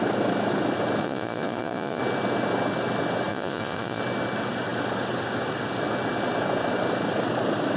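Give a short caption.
Helicopter cabin noise in flight, heard from inside: the loud, steady din of the rotor and engines with a constant high whine running through it.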